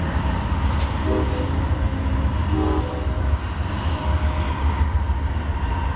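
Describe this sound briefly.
A passenger train rolling past with a steady low rumble of wheels on rail.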